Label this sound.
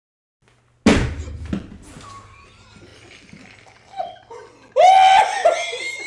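laughter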